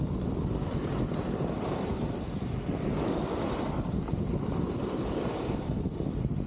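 Wind rushing over the microphone of a camera moving downhill, mixed with a snowboard sliding and scraping over packed snow. A steady noise that eases a little near the end.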